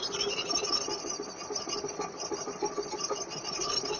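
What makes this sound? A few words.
knife sharpening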